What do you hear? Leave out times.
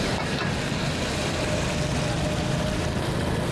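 Steady street noise with a rumble of passing traffic.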